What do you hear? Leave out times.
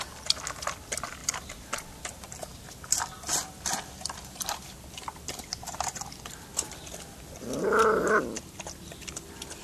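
A dog eating dry food from a bowl: repeated crunching, chewing and clicking of kibble.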